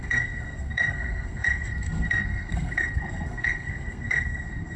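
A metronome ticking a steady beat of about 90 a minute, each tick a sharp click with a short ringing tone. The band comes in on a sustained chord just before the end.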